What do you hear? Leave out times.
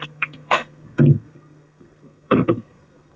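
Handling noise on a video call.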